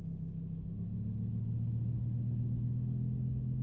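Lamborghini Huracan LP580-2's 5.2-litre V10 idling steadily. About a second in, the idle steps up and grows louder and fuller as race mode opens the exhaust valves.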